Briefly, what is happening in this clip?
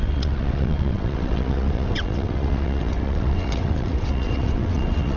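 A knife scraping and cutting a small mullet as it is scaled and cleaned, heard as scattered short clicks and scrapes. A loud, steady low rumble runs underneath throughout.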